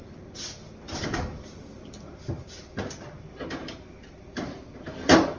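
Kitchen doors and cupboards being opened and shut, a series of knocks and clunks with the loudest near the end.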